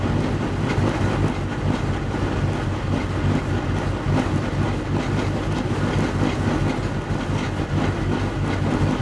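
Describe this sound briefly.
Race-prepared VW Beetle's air-cooled flat-four engine idling steadily, heard from inside the stripped, caged cabin.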